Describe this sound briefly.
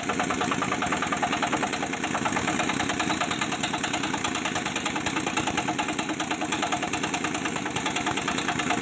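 An engine running steadily.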